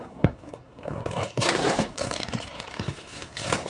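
Clear plastic shrink-wrap being peeled and crumpled off a cardboard toy box, crinkling in irregular bursts that grow louder and busier from about a second in. A single sharp tap about half a second in.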